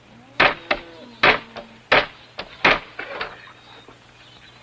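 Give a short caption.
Cattle bawling.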